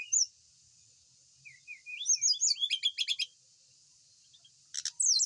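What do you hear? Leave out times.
A caged songbird singing in short phrases of varied chirps, whistles and fast trills.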